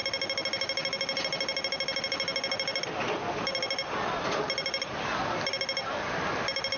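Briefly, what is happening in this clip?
Hong Kong pedestrian crossing audible signal ticking rapidly while the green walk signal is lit.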